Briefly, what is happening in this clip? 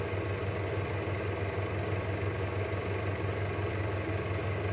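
Cine film projector running: a steady, unbroken mechanical whirr and clatter of its motor and film transport.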